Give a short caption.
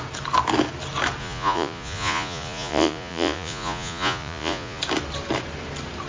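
Hard clear ice being bitten and crunched between the teeth: a dense, irregular run of sharp cracks and crunches, with ice clinking against a glass mug. A steady low hum lies underneath.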